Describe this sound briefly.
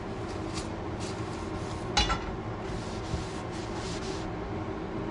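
An electric fan running with a steady hum made of several constant tones.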